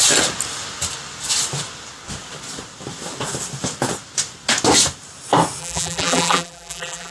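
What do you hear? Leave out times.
Irregular clicks, taps and rustles of hands handling wires and a small plastic lever-type wire connector, with parts and cable set down on the workbench.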